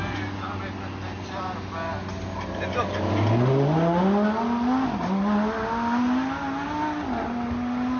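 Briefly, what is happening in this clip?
Lamborghini engine heard from inside the cabin, running steadily at low revs.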